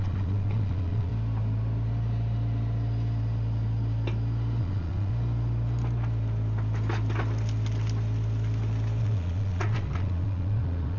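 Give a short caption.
Caterpillar 305 mini excavator's diesel engine running steadily, heard from the operator's seat, its hum shifting slightly a few times as the hydraulics work the arm. Intermittent knocks and crackles come as the rake drags and crushes brush and sticks across the ground.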